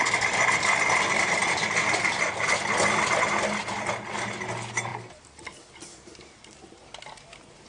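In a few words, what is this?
electric motor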